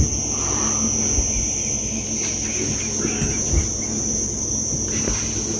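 Insects trilling steadily in one continuous high-pitched tone, with a few faint soft knocks now and then.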